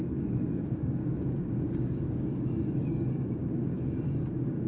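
Steady cabin roar inside a Boeing 737-800 descending with CFM56 engines: a dense, even rumble of engine and airflow noise, with faint passenger voices in the background.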